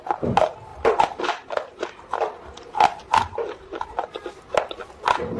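Close-miked chewing of crunchy baked clay: an irregular run of crisp crunches and clicks with wet mouth sounds between them.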